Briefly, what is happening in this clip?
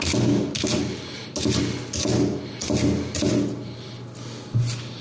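Chinese cleaver chopping spring onions on a wooden cutting board.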